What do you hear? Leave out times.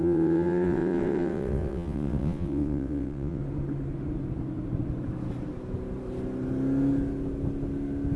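1992 Honda CB750 Nighthawk's carbureted inline-four, on its stock exhaust run without mufflers, under way on the road. Its note climbs under throttle and drops back at gear changes several times, holding steady between. Wind buffets the microphone underneath.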